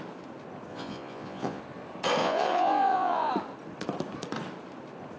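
Footballs kicked on a grass training pitch: sharp thuds of boots striking the ball, the loudest about two seconds in, at once followed by a player's drawn-out shout that rises and falls in pitch. A quick run of lighter ball touches follows later.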